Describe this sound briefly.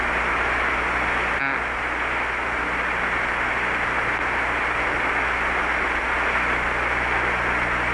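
Steady hiss of an open Apollo 11 air-to-ground radio channel, cut off above the voice band.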